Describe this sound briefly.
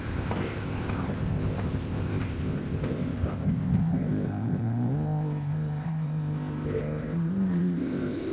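Dirt bike engine under way on a sand trail, its pitch rising and falling again and again with throttle and gear changes. Wind rushes steadily over the microphone throughout.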